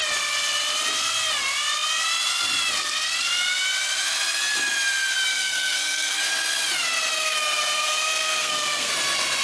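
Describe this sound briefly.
Handheld electric drill with a paddle mixer stirring cement-sand mortar in a metal bucket.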